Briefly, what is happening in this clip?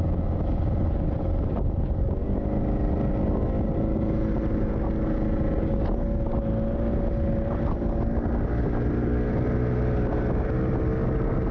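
Boat engine running under way, its pitch stepping up and down a few times, over a heavy low rumble.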